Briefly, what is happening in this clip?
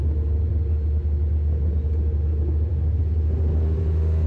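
Diesel engines of an Alstom Coradia LiNT41 multiple unit running while the train stands still: a loud, steady low drone.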